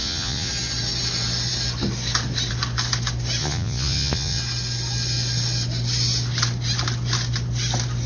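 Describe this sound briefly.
LEGO Mindstorms EV3 Rubik's Cube-solving robot at work: motors whirring and the cube clacking as the flipper arm tips it and the turntable turns it, in irregular clusters of clicks over a steady low hum.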